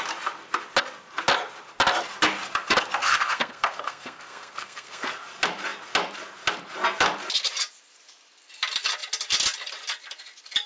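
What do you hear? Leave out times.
A brush scrubbing dust off a GE side-by-side refrigerator's wire-and-tube condenser coil: quick scratchy strokes with metallic clicks and rattles from the wire grid.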